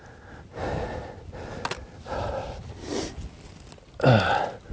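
A man breathing hard in quick, audible puffs, worked up after the kill, ending in a louder voiced exhale about four seconds in. A single sharp click comes about two seconds in as the muzzleloader is handled to remove its cap.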